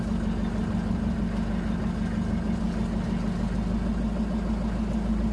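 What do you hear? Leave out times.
Motorized fishing boat's (bangka's) engine running with a steady, unchanging drone, broken by a few momentary dips.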